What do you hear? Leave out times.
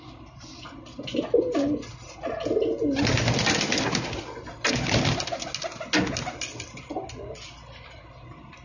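A flock of domestic pigeons cooing, broken by several loud rushes of wing flapping.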